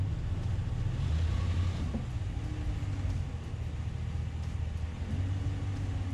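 The Ram 1500 Rebel's 5.7-litre Hemi V8 running at low revs as the truck creeps forward up onto drive-on ramps, with a brief swell about one and a half seconds in.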